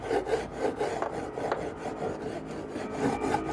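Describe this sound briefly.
Hand rasp scraping back and forth along the edge of a wooden deck stair in quick, continuous strokes, smoothing and blending out gouges.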